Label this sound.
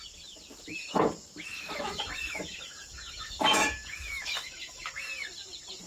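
chicken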